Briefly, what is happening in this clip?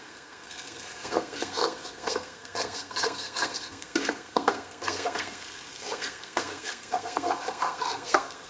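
Metal spatula scraping and tapping against an iron wok in quick, irregular strokes as eggs are broken up and scrambled, with the eggs sizzling underneath.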